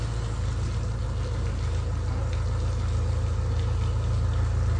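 Steady low hum of an engine or motor running at an even idle, with no change in pitch or level.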